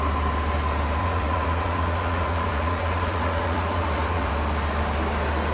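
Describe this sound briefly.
Cabin noise of a Boeing 737-800 airliner with CFM56-7B engines: a steady deep drone of engines and airflow.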